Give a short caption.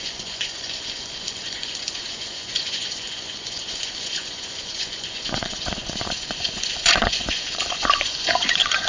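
Underwater sound picked up by a diving camera: a steady water hiss with faint scattered clicks.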